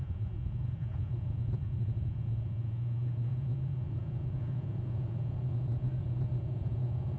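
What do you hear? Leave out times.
A steady low rumble on an outdoor nest-camera microphone.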